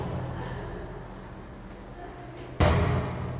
Ústí nad Labem-město, Česká republika - Bouncing ball in the corridor
Bouncing basketball in the pedestian underground corridor, which serves as a sound gallery Podchod po skutečností.
Ústí nad Labem-Ústí nad Labem-město, Czech Republic, 16 February 2013